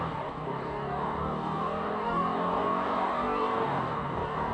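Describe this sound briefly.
Motorcycle engine pulling away on a gravel road, its pitch climbing in steps as it shifts up through the gears.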